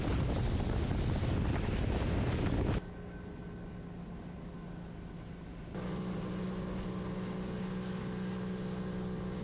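Motorboat under way at speed: a loud rush of water spray and wind. About two and a half seconds in this cuts to the steady drone of an outboard motor running at constant speed, which is louder from about five and a half seconds in.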